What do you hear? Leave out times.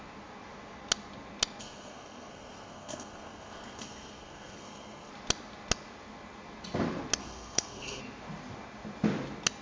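Pulsed laser spot welder firing on stainless steel.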